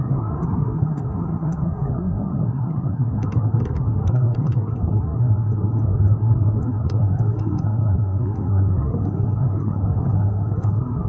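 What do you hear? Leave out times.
Steady engine and road noise of a moving vehicle heard from inside the cabin, a constant low hum with faint scattered ticks and rattles.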